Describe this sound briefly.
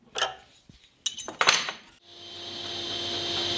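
Wood being worked by hand in short, irregular rubbing strokes.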